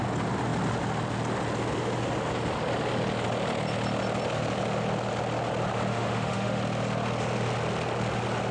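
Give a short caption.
A light aircraft's propeller engine running steadily on the ground: a constant low hum with the rush of the propeller's airflow over it.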